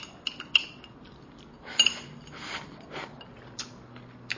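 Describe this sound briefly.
Metal chopsticks clinking and scraping against a bowl while instant noodles are eaten, with short slurps and sips from the bowl in between.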